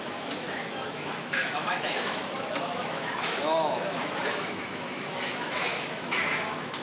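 Busy noodle-stall ambience: background chatter with scattered clinks of steel bowls, ladles and utensils against metal pots.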